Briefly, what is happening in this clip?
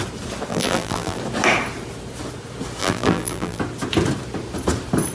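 A cat batting and pushing a rubber balloon across a hardwood floor: scattered irregular taps and scuffs of paws and balloon on the wood.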